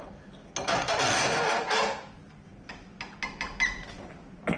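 Bench vise being wound shut on a braided-hose fitting: a rasping scrape that lasts about a second, followed by scattered light clicks and taps.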